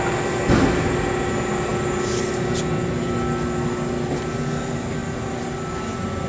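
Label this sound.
machinery hum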